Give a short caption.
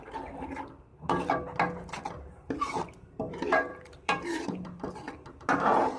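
A metal spoon scraping and knocking round a metal pot, stirring chicken in thick masala and ghee as it is fried (bhuna), in uneven strokes.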